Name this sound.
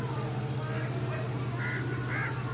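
train horn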